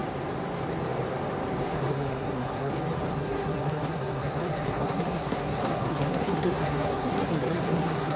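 Rooftop electric truck air conditioner running, a steady whoosh of its blower with a faint steady whine, slowly getting louder.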